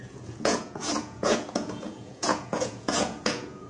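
A spoon scraping and stirring thick tomato-onion masala around an aluminium kadai: a series of short rasping scrapes, about two a second.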